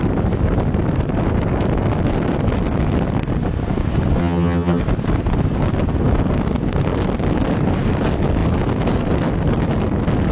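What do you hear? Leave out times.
Steady wind buffeting a microphone held outside the side of a moving coach at road speed, with the bus's road and engine noise underneath.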